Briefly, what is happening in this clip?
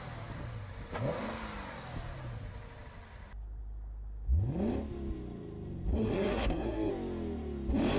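Lexus 2UR-GSE 5.0-litre V8, with Yamaha-engineered cylinder heads, blipped again and again at standstill.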